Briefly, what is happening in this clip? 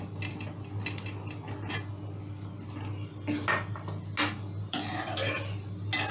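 A spatula stirring paneer cubes into curry gravy in a metal kadhai: a few light clicks.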